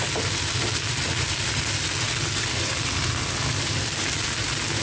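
Chopped onion, tomato and green chilli frying in a pan, a steady quiet sizzle, while a wooden spatula stirs the mixture.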